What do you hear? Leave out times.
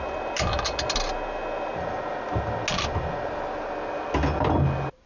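Steady hum of a 3D printer's fans, with sharp clicks and knocks of hard plastic as a freshly printed part is handled inside the printer.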